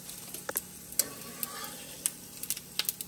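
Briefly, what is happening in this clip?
Pork rinds frying in hot oil in a pan: a steady sizzle full of crackles and pops.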